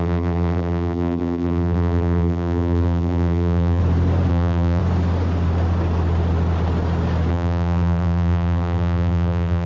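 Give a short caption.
Diesel engine of a loaded logging truck running steadily under load, over a steady rushing noise.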